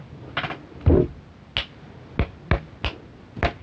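Fingers snapping five times in a loose beat, a count-in before singing. A soft thump comes a little over half a second in.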